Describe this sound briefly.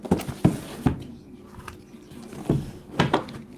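Cardboard trading-card box being handled and opened: scattered knocks and taps on the box.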